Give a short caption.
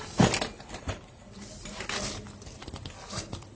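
Leather briefcase being opened and handled.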